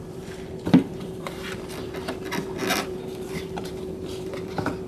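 Rubber fuel-filler surround on a Chevy Lumina being pushed and worked back into place around the filler neck by hand: rubbing and scraping, with one sharp knock about a second in, over a faint steady hum.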